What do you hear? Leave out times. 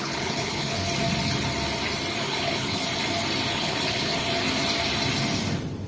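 Toilet cistern refilling through its float-operated fill valve: water hissing and splashing into the tank steadily.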